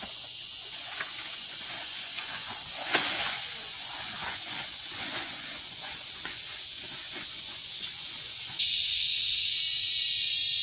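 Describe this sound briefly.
Steady high-pitched insect buzz, with a few light snaps.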